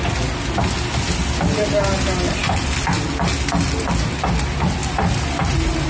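Garlic and onion sizzling in a frying pan while a wooden spatula stirs them, scraping and tapping against the pan about twice a second over the steady hiss of the frying.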